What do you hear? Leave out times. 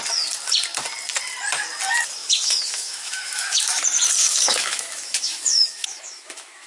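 Chickens clucking, with a rooster, over repeated sharp knocks and scrapes of hand tools striking packed earth and rubble.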